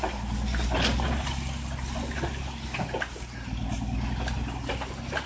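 Truck engine running steadily at low revs under load, its low hum easing slightly about a second in. Frequent knocks and rattles sound over it as the vehicle and its log-laden trailer jolt over the rough dirt track.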